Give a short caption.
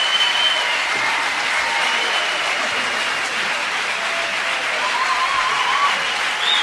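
Concert audience applauding steadily, with scattered short, high-pitched whistles over the clapping.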